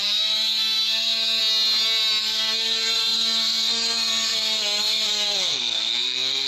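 Small model-airplane combustion engine on a hand-held balsa scale Cessna, running steadily at a fast speed, then throttled back about five and a half seconds in to a lower, steady speed.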